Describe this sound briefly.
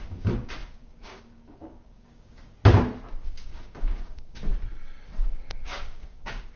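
Kitchen cupboard doors and drawers being opened and shut: a string of knocks, clicks and thuds.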